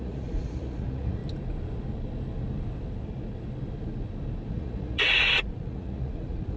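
Empty coal train cars rolling past, a steady low rumble. About five seconds in, a short, loud burst of hissing noise cuts in and stops.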